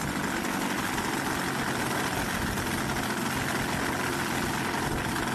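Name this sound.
model airplane engine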